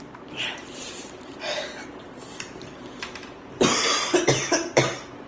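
A boy coughing in a quick fit of about four coughs, starting about three and a half seconds in, with his hand at his mouth. It is the chilli heat of spicy Korean fire noodles catching his throat.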